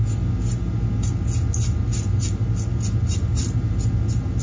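Raw Shaving plate safety razor scraping through lathered stubble on the upper lip in short, quick strokes: faint scratches at about three a second.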